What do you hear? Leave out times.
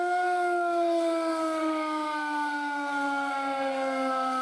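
Federal Sign & Signal Model 5A three-phase fire siren sounding an attack signal.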